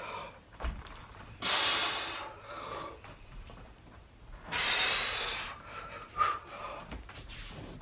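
A man breathing hard under the effort of a Turkish get-up with a 24 kg kettlebell: three loud, forceful breaths, each under a second long, spaced a few seconds apart, with a couple of soft thumps between them.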